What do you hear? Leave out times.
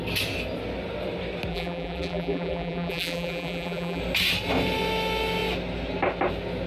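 Long Island Rail Road M7 railcar toilet going through its flush cycle.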